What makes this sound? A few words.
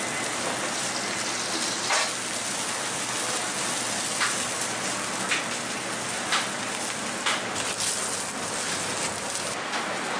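griddle sizzle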